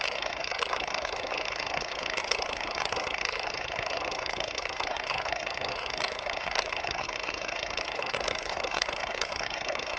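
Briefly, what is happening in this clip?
Steady whirring hum and hiss with frequent, irregular crackling clicks: the running-projector and film-crackle noise of old silent footage.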